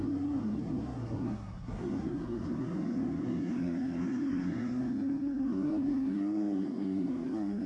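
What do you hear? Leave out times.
Enduro dirt bike's engine running under the rider, its pitch wavering up and down with the throttle.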